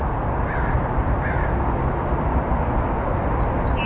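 Small birds chirping over a steady outdoor hiss: two faint chirps in the first second and a half, then a quick run of short, high chirps in the last second.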